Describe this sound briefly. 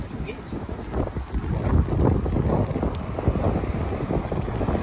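Wind buffeting the phone's microphone: a loud, low rumble that rises and falls.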